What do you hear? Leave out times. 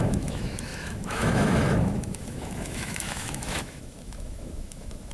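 A person blowing hard into the opening of a stone firebox to fan the fire.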